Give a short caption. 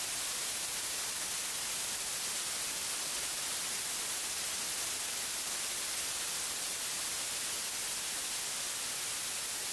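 Steady static hiss like white noise, strongest in the high end.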